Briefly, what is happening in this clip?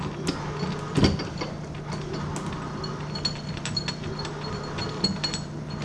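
Hands working a fuel sump fitting in the bottom of a fuel tank.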